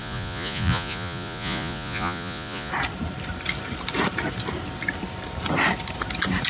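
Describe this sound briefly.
Pigs eating corn off the ground.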